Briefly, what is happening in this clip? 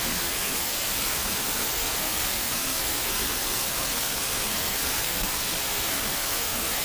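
Steady, unchanging rushing hiss of a waterfall, weighted toward the high end.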